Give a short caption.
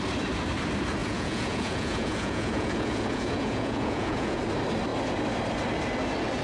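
Freight cars of a manifest train (tank cars, boxcars and covered hoppers) rolling past close by: a steady, loud rumble and clatter of steel wheels on rail, with faint high ringing tones running through it.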